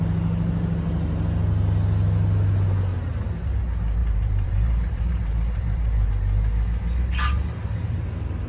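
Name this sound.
car engine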